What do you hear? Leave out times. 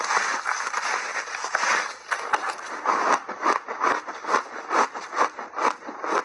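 Chewing refrozen block ice, close-miked.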